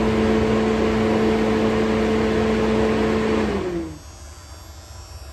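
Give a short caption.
Exhaust fan in the hood of a Dunel GW1000 glow wire test apparatus running with a steady whoosh and hum.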